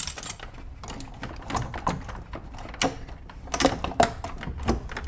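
Irregular clicks, taps and rubbing of plastic and rubber as a turbo charge pipe and its rubber coupler are pushed and worked into place by hand.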